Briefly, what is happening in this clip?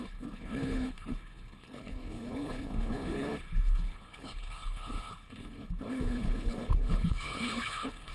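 Dirt bike engine being ridden hard, revving up and easing off again and again as the rider works the throttle and gears.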